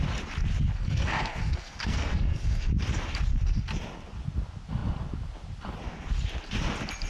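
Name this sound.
footsteps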